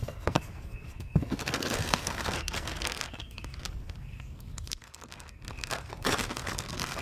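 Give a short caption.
Clear plastic bags crinkling and rustling as they are handled, in several uneven bursts.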